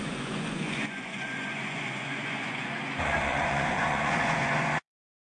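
Outboard motorboat running across the river, a steady engine drone mixed with rushing water noise. The sound changes abruptly twice, and a steadier engine hum comes in about three seconds in. It cuts to dead silence shortly before the end.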